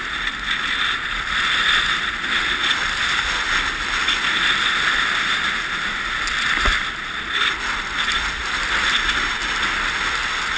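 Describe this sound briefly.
Wind buffeting an action camera's microphone, with the steady scraping hiss of sliding down a groomed snow run.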